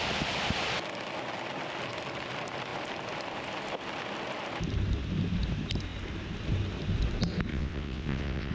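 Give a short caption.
Rain from a thunderstorm pouring down through the tree canopy, a steady, dense hiss.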